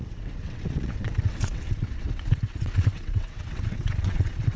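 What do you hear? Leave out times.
Mountain bike descending a stony dirt trail at speed: wind buffeting the action camera's microphone over the rumble of tyres on loose gravel, with the bike rattling and clicking over rocks.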